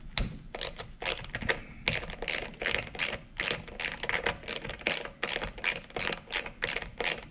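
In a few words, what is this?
ratchet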